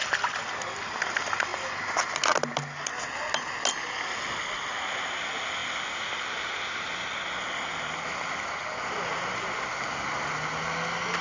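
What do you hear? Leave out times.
Shallow lake water splashing in a few short bursts around a caught peacock bass, over a steady outdoor hiss.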